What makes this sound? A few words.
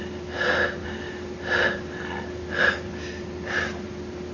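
breathing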